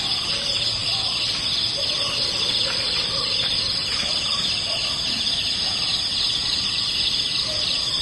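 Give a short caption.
Steady, high-pitched insect chorus with a fast, even pulsing, typical of cicadas in tropical forest, with a few faint short calls in the background.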